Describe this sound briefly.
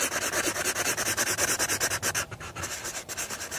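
Felt tip of a Sharpie marker scribbling rapidly on paper.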